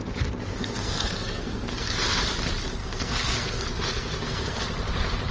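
Wind buffeting the microphone, with rustling of dry grass and ferns in several louder swells, over a low steady hum.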